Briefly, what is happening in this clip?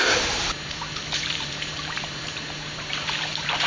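Footsteps wading through a shallow stream, splashing and sloshing in the water.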